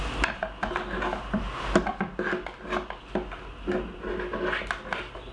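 A metal spoon scraping and clicking against the inside of a clear blender jug as thick, sticky date fudge mixture is scooped out, with irregular knocks as the spoon is tapped and pushed against the jug.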